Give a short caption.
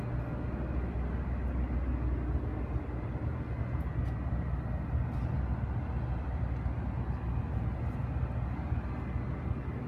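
Steady low rumble of city street background noise, with no distinct events standing out.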